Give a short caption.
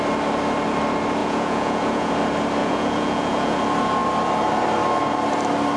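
Detroit Diesel 6V71N two-stroke V6 diesel of a 1980 GM New Look transit bus running steadily at highway speed, heard from inside the passenger cabin, with a steady whine over road noise.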